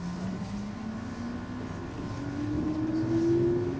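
Electric train's traction motors whining, one tone rising steadily in pitch as the train speeds up, over a low rumble.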